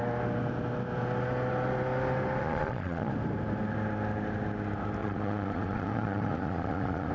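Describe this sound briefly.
Kawasaki Z1000 inline-four running through an aftermarket 4-into-1 exhaust with its baffle insert fitted, heard from the rider's seat on the move.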